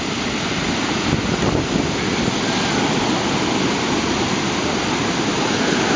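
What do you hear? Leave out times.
Heavy ocean surf.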